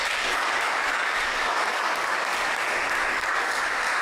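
Small congregation applauding, a steady patter of clapping hands.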